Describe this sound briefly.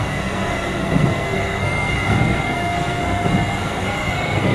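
Keio 8000 series train running, heard from inside the car. The whine of its Hitachi IGBT inverter and traction motors slowly rises in pitch as it gathers speed, over repeated knocks of the wheels on rail joints.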